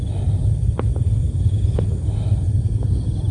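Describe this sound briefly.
Open-air field ambience: a steady low rumble, a faint steady high insect buzz, and a dozen or so scattered sharp clicks.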